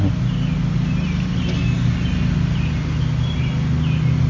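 A steady low motor hum, with birds chirping several times over it.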